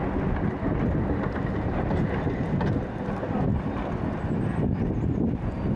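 A train of passenger coaches rolling past on the rails, the wheels rumbling and knocking at irregular intervals, with wind buffeting the microphone.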